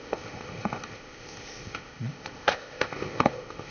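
Scattered light clicks and taps of instruments being handled over a faint room background, with a brief low hum from a voice about two seconds in.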